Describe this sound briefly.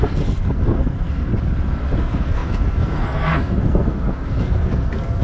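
Wind buffeting the microphone over a boat's steady low rumble at sea.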